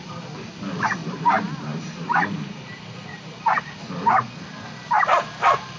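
A border collie barking in short, sharp barks, about seven of them at irregular intervals, with the last two near the end the loudest. It is excited barking during a disc-catching routine.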